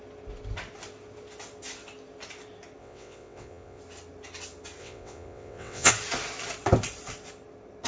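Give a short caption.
Cardboard and a fabric cover rustling and scraping in bursts, with a few dull thumps, as a heavy boxed subwoofer is lifted out and set down on a wooden table.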